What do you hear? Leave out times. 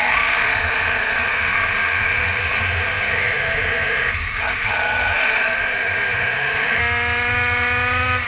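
Racing quad's engine heard onboard, running hard around a track, its note climbing and falling again and again as the throttle is worked through the corners.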